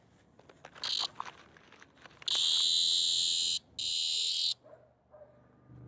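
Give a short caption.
Cicada giving its loud, harsh distress buzz while a puppy noses at it in the grass.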